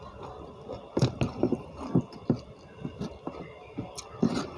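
Close-miked clicks and crackles of food handled with bare hands, an irregular run of sharp ones about a second in and again near the end, as petai (stink bean) pods are set down and fingers pick at food in a plate.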